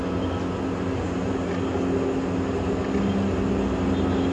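Steady low mechanical hum with a rumble underneath, holding at an even level throughout.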